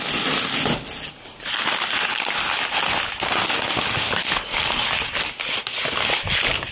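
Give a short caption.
A bag crinkling and rustling as something wrapped in it is unpacked by hand.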